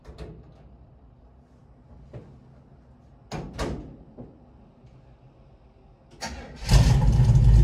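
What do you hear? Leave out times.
A few faint clicks.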